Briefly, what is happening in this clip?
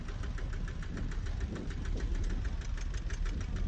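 Single-cylinder diesel engine of a two-wheel walking tractor chugging steadily under load, a rapid even knocking over a heavy low rumble, as it hauls a loaded trailer.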